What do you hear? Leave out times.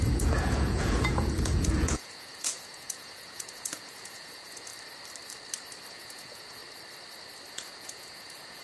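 Small metal spatula clinking and scraping against a miniature metal kadai while curry is stirred, in scattered sharp clinks over a steady low rumble.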